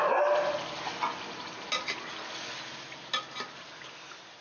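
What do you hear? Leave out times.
Metal ladle stirring chicken curry in an aluminium pot, with a few sharp clinks against the pot and a steady sizzling hiss from the cooking curry.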